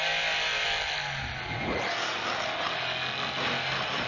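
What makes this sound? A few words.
car engine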